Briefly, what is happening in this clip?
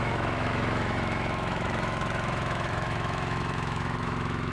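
Single-cylinder diesel engine of a Kubota RT155 walking tractor running steadily under load as it hauls a loaded trailer through deep mud.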